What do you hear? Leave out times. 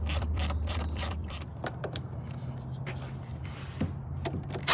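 Hand ratchet clicking in quick runs of strokes as fasteners are tightened, over a low steady hum.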